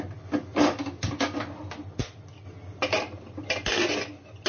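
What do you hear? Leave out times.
Pressure cooker being closed and set on a stainless-steel gas stove: an irregular run of metal clanks, clicks and scrapes, some ringing briefly.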